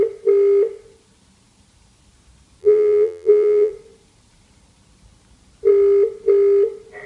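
Telephone ringback tone through a desk phone's speakerphone: three double rings about three seconds apart as the called line rings out before it is answered.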